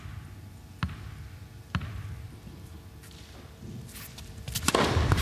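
Tennis ball bounced on the indoor court, three bounces about a second apart. Near the end, louder noise with many sharp clicks rises.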